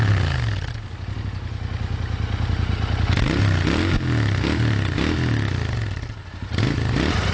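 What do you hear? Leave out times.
Royal Enfield Interceptor 650's parallel-twin engine being revved through its exhaust, in repeated quick blips whose pitch rises and falls.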